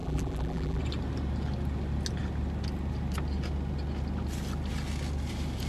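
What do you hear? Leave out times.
Steady low hum of a car idling, heard from inside the cabin, with occasional light clicks and scrapes of fingers picking food from a foil takeout pan.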